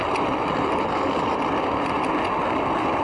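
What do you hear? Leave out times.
Steady rolling rattle of a model train's coach wheels running on the track, heard from a camera riding aboard the coach.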